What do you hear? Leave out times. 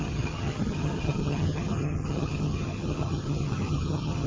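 Horizontal band sawmill running and cutting lengthwise through a log: a steady, loud mechanical drone, with a thin steady high tone above it.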